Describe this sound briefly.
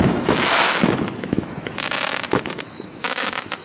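Dominator "Fast and Furious" 1.4G consumer fireworks going off in a rapid volley: many sharp bangs of launches and bursts, with crackling between them.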